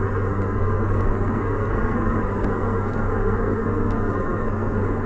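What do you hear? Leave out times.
Diamond DA40 NG's turbo-diesel engine and propeller running at a steady cruise power of about 50%, heard from inside the cockpit as an even, unchanging drone.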